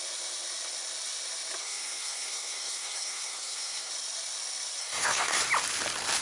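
A steady high hiss. About four and a half seconds in it gives way to hands digging through sand and dry leaves, with crackling and rustling in quick, uneven strokes.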